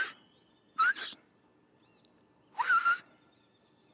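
Three short kissing squeaks made with the lips to call a cat, each a hissy smack with a brief rising squeak, the last the longest. Small birds chirp faintly behind.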